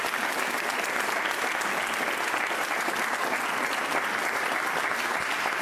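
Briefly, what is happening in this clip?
A congregation applauding and clapping steadily for a newly married couple.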